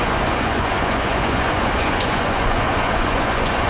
Ascolto il tuo cuore, città. I listen to your heart, city. Several chapters **SCROLL DOWN FOR ALL RECORDINGS** - Its one oclock with rain in the time of COVID19 Soundscape
"It's one o'clock with rain in the time of COVID19" Soundscape
Chapter LXXIII of Ascolto il tuo cuore, città. I listen to your heart, city.
Monday May 11th 2020. Fixed position on an internal (East) terrace at San Salvario district Turin, sixty two days after (but eoight day of Phase II) emergency disposition due to the epidemic of COVID19.
Start at 1:14 a.m. end at 1:32 a.m. duration of recording 18’:15”